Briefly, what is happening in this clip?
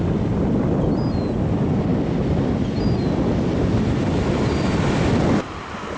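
Surf washing on a sandy beach, with wind buffeting the microphone.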